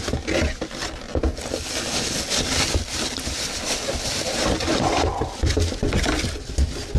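Cardboard box flaps and packing being handled and pulled open, with plastic wrapping rustling and crinkling and a few light knocks of cardboard.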